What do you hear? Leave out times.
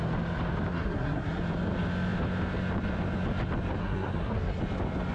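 Can-Am Maverick side-by-side engine running under way, its pitch rising and falling with the throttle, over steady wind noise on the microphone.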